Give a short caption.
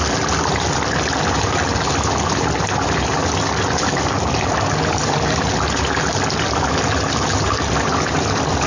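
Thin spiced gravy for chicken roast bubbling at a steady boil in a pot, with small knocks and splashes as pieces of fried chicken go in and are turned with a wooden spatula.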